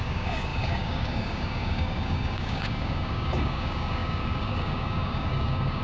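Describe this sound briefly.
Steady low rumble of a moving vehicle's engine and motion.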